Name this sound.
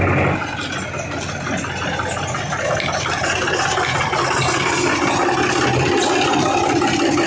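tractor engine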